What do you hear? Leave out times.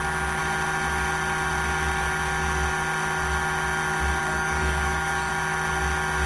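Multirotor drone's electric motors and propellers whining steadily, heard close from the drone's own camera: several steady tones over a low hum, holding the same pitch throughout.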